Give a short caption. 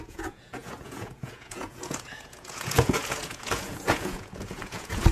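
Cardboard box handled and a jersey in a clear plastic bag pulled out.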